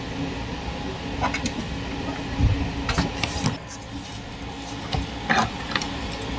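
A few short knocks and taps as a small plastic automotive relay is handled and set down on a wooden tabletop, the loudest a dull thud a little under three seconds in, over a steady low hum.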